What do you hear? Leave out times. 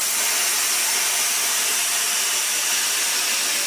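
Plasma cutter cutting sheet steel: a loud, steady hiss of the arc and its air stream.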